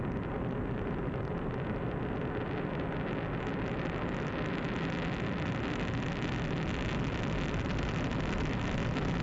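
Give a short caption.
Long March 2D rocket's first-stage engines igniting and running at full thrust through liftoff and ascent.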